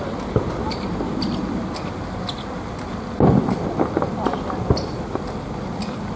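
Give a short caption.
Aerial firework shells bursting.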